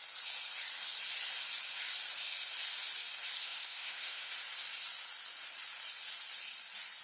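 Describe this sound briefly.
Tomato purée and pav bhaji masala frying in hot oil in a kadhai while being stirred with a wooden spatula.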